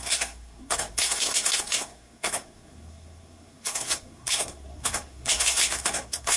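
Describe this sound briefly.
1949 Moskva Model 2 manual typewriter being typed on: fast runs of key and typebar clacks broken by short pauses.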